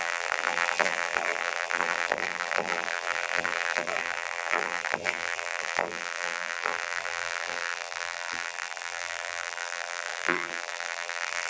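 Julienned carrots with onion and garlic sizzling in sesame oil in a nonstick pan as they are stirred, with scattered light knocks and scrapes of the spatula against the pan.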